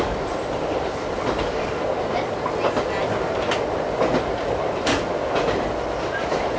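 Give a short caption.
Ichibata Electric Railway 2100-series electric train running at speed, heard from inside the passenger car: a steady rumble with the wheels clicking over rail joints at irregular intervals and a faint steady whine.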